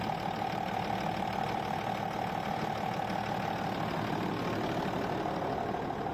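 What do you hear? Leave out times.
Fiat 180-90 tractor's freshly rebuilt diesel engine running steadily at idle, with a steady mid-pitched whine over the engine note.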